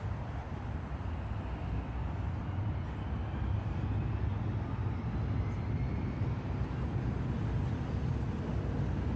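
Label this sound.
background noise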